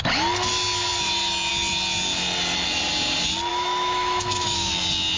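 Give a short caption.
Corded angle grinder with a cut-off wheel cutting through rusty threaded rod, throwing sparks. It runs in two stretches.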